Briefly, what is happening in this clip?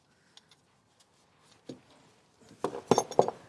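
Light clinks and knocks of metal parts and tools being handled under a tractor.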